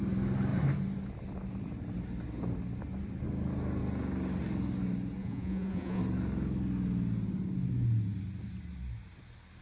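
Dodge Charger R/T's 5.7-litre Hemi V8 heard from inside the cabin as the car drives off, its note shifting up and down for about ten seconds. Then the revs drop away and the engine runs quieter.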